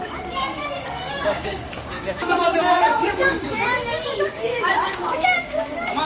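A group of children talking and calling out over one another, with someone saying "hadi" (come on) near the end.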